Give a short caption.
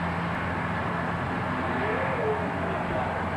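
Traffic on the streets below.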